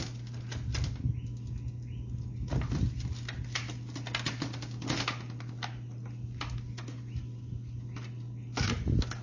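Irregular clicks, knocks and scrapes of a metal fork against a thin disposable aluminium foil pan as the meat in it is moved about, with the loudest knock about five seconds in and a burst of clatter near the end. A steady low hum runs underneath.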